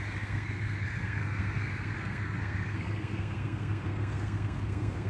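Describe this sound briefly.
Wind rumbling steadily on a phone's microphone.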